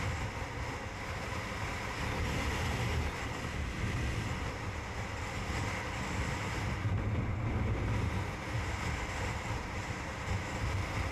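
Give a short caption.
Wind rushing over the camera microphone on a motorcycle cruising at highway speed, a steady low rumble with the engine's even drone underneath.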